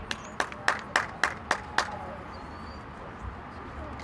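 A person clapping seven times in a quick, even rhythm, about four claps a second, loud against the quiet background.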